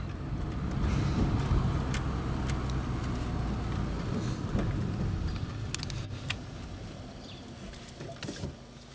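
Car engine and road noise, a low steady rumble that fades away over the last few seconds as the car slows, with a few sharp clicks and rattles.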